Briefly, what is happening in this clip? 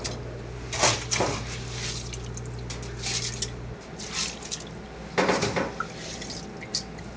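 Kitchen tap water running into a stainless steel bowl of rice being rinsed in a sink.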